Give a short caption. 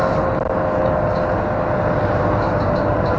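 Double-decker bus engine and drivetrain running steadily, with a whine that falls slowly in pitch as the bus slows.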